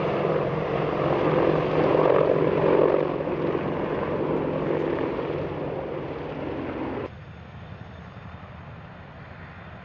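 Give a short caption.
AH-64 Apache attack helicopters flying close by: loud, steady rotor and twin-turboshaft engine noise with a rapid rotor beat.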